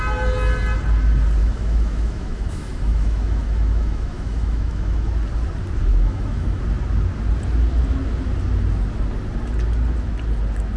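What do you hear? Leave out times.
Street traffic on a rain-wet city road, with a steady low rumble.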